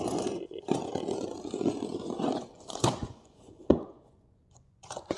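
Cardboard shipping box being cut open and pulled off: cardboard scraping and tearing for a couple of seconds, then a few sharp knocks.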